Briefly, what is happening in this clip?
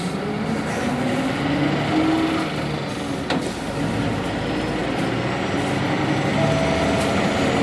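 Hino BJG-HU8JLFP Blue Ribbon City hybrid city bus heard from inside while driving between stops.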